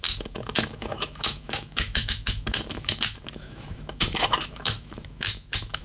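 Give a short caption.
Horst Stein T52LW side-swing handcuff being ratcheted: the bow swung through the lock and a strong spring snaps the single locking pin into the bow's holes, giving a series of sharp metallic clicks in irregular runs. With only nine locking positions, the action is coarse.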